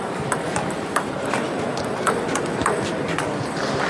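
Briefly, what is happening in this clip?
Table tennis balls clicking off bats and tables in an irregular series of sharp ticks, some louder and some fainter, in a reverberant sports hall with a low murmur of voices.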